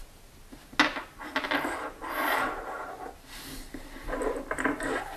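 Black plastic parts trees (sprues) from a Tamiya TT-02 kit being handled on a wooden tabletop. One is set down with a sharp click about half a second in, followed by rattling and scraping as the plastic frames are shifted and another is picked up.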